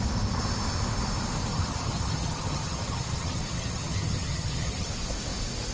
北港溪, Xizhi Dist., New Taipei City - Stream
Stream, Cicada sounds, Traffic Sound
Sony PCM D50(soundmap 20120716-28,29 )
New Taipei City, Taiwan, July 2012